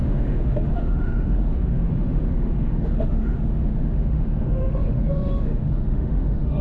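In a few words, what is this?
car engine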